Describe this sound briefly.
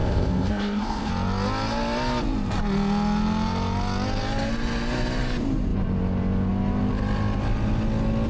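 Fiat Marea's turbocharged 2.4 five-cylinder engine, heard from inside the cabin, held at a steady drone on the line.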